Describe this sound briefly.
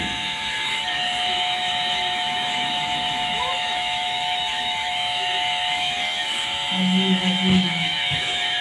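Electric hair clippers running steadily, buzzing as they trim a man's short hair.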